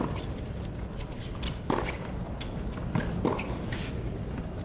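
Tennis rally: a ball struck back and forth by rackets and bouncing on a hard court, sharp short pops every half second to a second over a steady low background.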